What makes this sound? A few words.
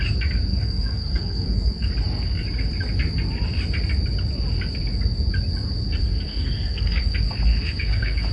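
insects and rooster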